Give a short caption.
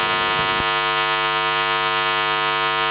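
Steady electrical buzz from the audio feed, a dense stack of held tones.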